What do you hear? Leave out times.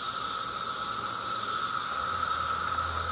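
Chorus of 17-year periodical cicadas.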